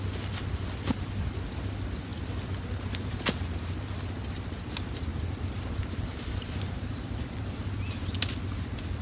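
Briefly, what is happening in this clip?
Light snaps, clicks and leafy rustles of thin green branches being bent and woven into a shelter frame, scattered irregularly.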